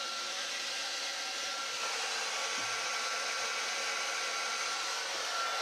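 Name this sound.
heat gun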